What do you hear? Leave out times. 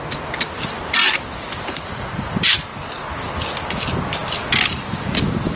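Brick trowel working bricks and mortar: scattered sharp clinks and taps as bricks are laid and tapped down, with a few short scrapes.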